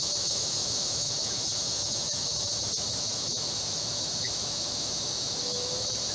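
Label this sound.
insects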